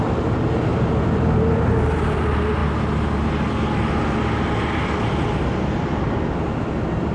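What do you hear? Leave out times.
Steady road traffic noise from passing cars and trucks.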